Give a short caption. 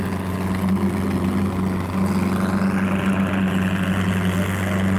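Diesel engines of two tractors, a Farmtrac 6055 and a red modified tractor, running hard under full load as they pull against each other in a tug-of-war, with a steady low drone throughout.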